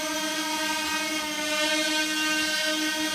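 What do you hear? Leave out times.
Mudskipper 250 quadcopter's brushless motors and propellers whining steadily in a hover.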